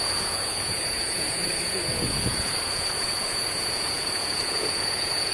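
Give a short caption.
Steady high chorus of insects such as crickets, a continuous unbroken buzz with no pauses.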